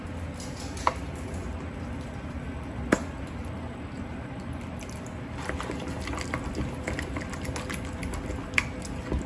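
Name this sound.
dishes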